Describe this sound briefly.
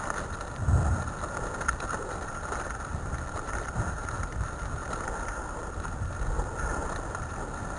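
Steady rumble and rattle of a dog-team rig rolling along a gravel track behind a running husky team, with wind on the microphone.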